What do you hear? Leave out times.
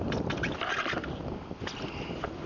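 Wind buffeting the microphone over water lapping at a small fishing boat's hull, with a few short knocks and rustles from handling on board.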